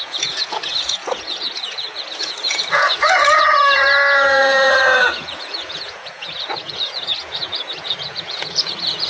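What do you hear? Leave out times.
Domestic chicks peep constantly while a hen clucks softly among them.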